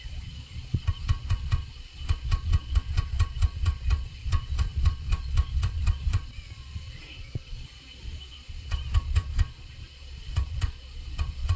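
Hammer striking metal in quick runs of blows, about five a second, each with a short metallic ring. The blows come in several bursts with short pauses between.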